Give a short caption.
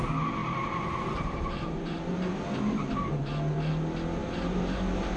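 Lada rallycross car's engine running hard under load, heard from inside the stripped cabin.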